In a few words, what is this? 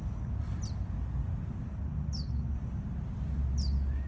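bird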